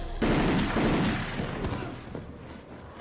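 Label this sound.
gunfire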